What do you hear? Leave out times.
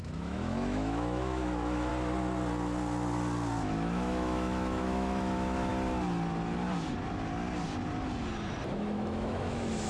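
Polaris RZR turbo side-by-side's engine, heard from inside the cab, revving up and falling back again and again as it is driven along the trail.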